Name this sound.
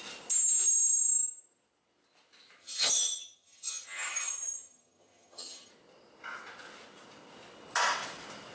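hand tools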